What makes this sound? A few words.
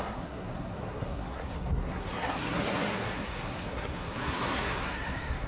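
ocean waves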